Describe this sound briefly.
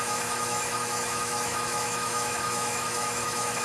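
KitchenAid stand mixer's motor running steadily with a whine, driving the pasta extruder attachment as it presses out spaghetti.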